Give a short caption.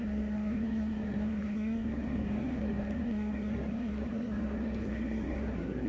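Can-Am Outlander ATV engine running at a steady low trail speed.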